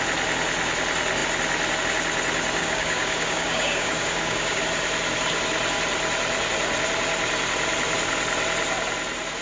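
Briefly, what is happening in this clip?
Band sawmill running: a steady machine drone with hiss.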